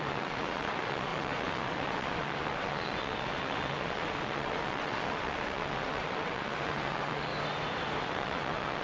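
A Nagoya City Subway train running: a steady rushing noise with a faint low hum that comes and goes.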